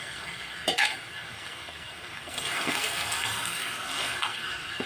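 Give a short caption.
Marinated duck meat tipped from a steel bowl into a hot kadai of fried masala.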